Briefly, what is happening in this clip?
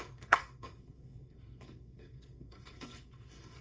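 Plastic 4K Blu-ray keep case being handled and closed.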